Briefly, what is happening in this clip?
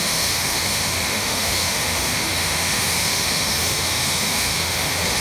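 AH-64 Apache helicopter running on the ground with its main rotor turning, its twin turboshaft engines and rotor making a loud, steady whine and rush that does not change.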